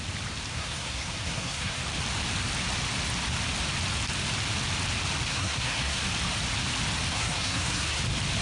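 Steady rain pattering on a water surface, a soft even hiss that slowly builds. Near the end a louder low rumble of thunder comes in.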